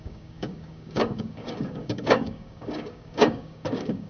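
Metal clanks and knocks from a riding mower's deck blade-engagement linkage and belt idler pulley being worked by hand, about eight sharp strikes spread unevenly over a steady low hum.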